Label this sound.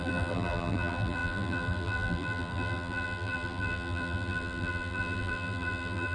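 crossing bell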